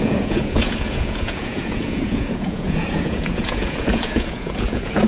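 Mountain bike rolling over rough, wet trail: a steady rumble of tyres and rattling bike parts, with a few sharp knocks.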